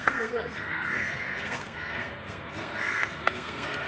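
Crows cawing repeatedly, with a couple of sharp knocks of a cleaver striking a wooden chopping block.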